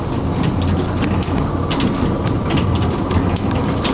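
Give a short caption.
Book stitching machine running, a steady mechanical clatter full of sharp ticks.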